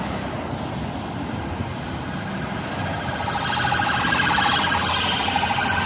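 Road traffic passing on a main road: lorries and cars going by. It is loudest about three and a half to four and a half seconds in as a skip lorry passes close, its engine giving a steady tone over the tyre noise.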